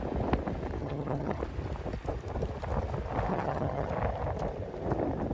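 Wind buffeting the microphone outdoors: a steady low rumble with fluttering, swelling into a louder rush about halfway through.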